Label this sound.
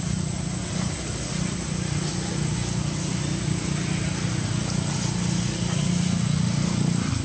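engine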